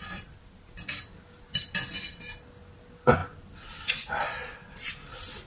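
Chopsticks clicking and scraping against plates and dishes, in scattered taps with one sharper knock a little over three seconds in.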